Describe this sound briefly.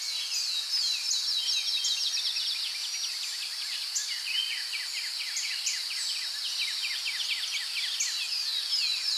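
Many birds chirping, in quick short calls, over a steady high-pitched insect buzz.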